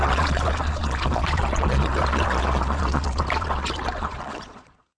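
Water splashing and trickling around a stand-up paddleboard as it is paddled, over a steady low hum. It fades out to silence about four and a half seconds in.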